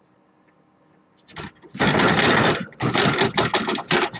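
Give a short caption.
A cat pushing and clambering against a fence, setting it rattling and clattering in irregular bursts.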